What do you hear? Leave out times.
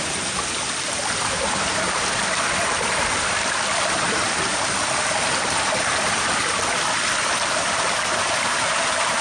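Steady rush of water from a waterfall and its stream, an even, unbroken sound of water over rock.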